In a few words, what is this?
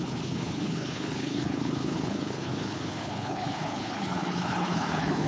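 motor vehicle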